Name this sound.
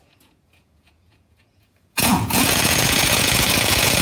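impact wrench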